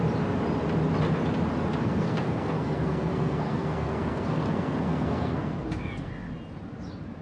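JCB 3DX backhoe loader's diesel engine running hard while the backhoe arm is worked, then easing off about five and a half seconds in.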